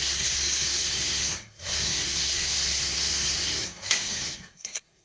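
Sewing machine running at a steady speed, stitching rows across a pleated fabric cuff. It runs in two stretches with a brief pause about one and a half seconds in, then stops about three and a half seconds in, followed by a few short clicks.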